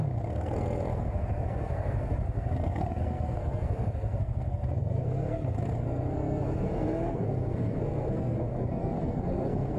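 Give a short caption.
Motorcycle engine running at low revs while riding slowly.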